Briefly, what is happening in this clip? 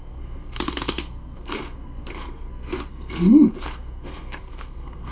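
Close-miked eating noises.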